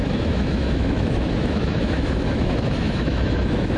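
A freight train of tank cars rolling past close by, a steady rumble of wheels on the rails.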